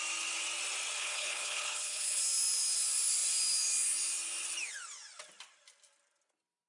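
Power miter saw with a carbide-tooth blade running at full speed, then cutting through an aluminum LED channel profile from about one and a half seconds in, louder and brighter during the cut. After the cut the motor is switched off and its whine falls in pitch as the blade winds down, followed by a few light ticks near the end.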